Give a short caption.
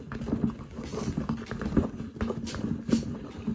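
Small motor of a handmade toy front-loading washing machine running and turning its plastic cup drum, tumbling a small wet towel in the wash. A steady low hum with irregular clicks and knocks from the drum and load.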